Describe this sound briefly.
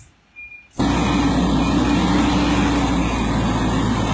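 Tanker semi-truck's diesel engine running with a steady, noisy rumble, opened by a short hiss of air brakes.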